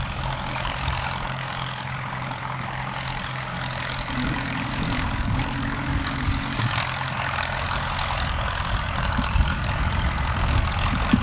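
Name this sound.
tractor engine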